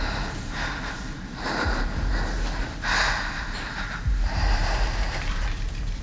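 A person's breathing heard close up: about five breaths, a second or more apart, the loudest a little past the middle, over a steady low rumble. It is the faint breathing of a hidden person being tracked by ear.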